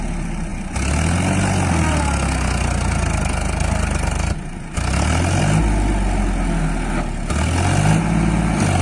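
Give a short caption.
An engine running steadily.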